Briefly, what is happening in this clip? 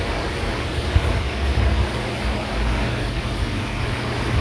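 Wind rumbling and buffeting on the microphone in irregular gusts over a steady background hiss.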